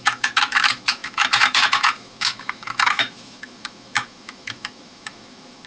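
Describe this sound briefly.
Glorious GMMK 2 mechanical keyboard being typed on.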